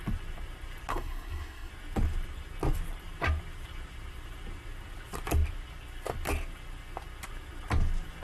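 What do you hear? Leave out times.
Tarot cards being shuffled and handled by hand, with irregular sharp clicks and taps of the cards against each other and the table.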